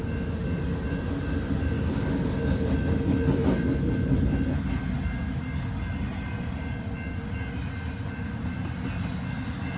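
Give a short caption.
Double-stack intermodal freight train's well cars rolling past at speed: steady wheel-on-rail rumble with clickety-clack, swelling louder and softer a few times as the cars go by, with a faint steady ringing tone above it.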